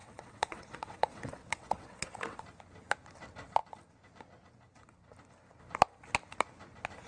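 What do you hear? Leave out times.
Food wrap being pulled from its box and pressed over a bowl: a run of irregular crinkles and sharp clicks.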